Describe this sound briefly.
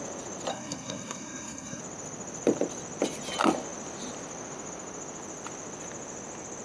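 Old plastic gas cap tether tab being pried out of the fuel-filler door with pliers.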